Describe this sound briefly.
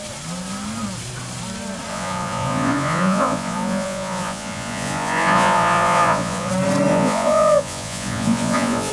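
A herd of cattle mooing, many calls overlapping and following one another without a break.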